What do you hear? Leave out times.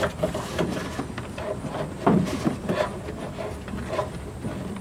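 Corrugated breather pipe being handled and worked onto its fitting: irregular rubbing and light knocks and taps.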